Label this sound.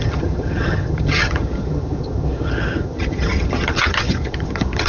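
plastic bag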